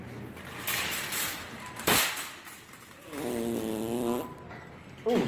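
A buzzy fart sound lasting about a second, a little past the middle. It is preceded by a sharp knock about two seconds in, the loudest moment.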